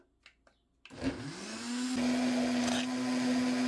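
Countertop blender: a few light clicks of its control buttons, then about a second in the motor starts. It spins up quickly to a steady high speed and runs on evenly, blending a thick smoothie of spinach and frozen fruit.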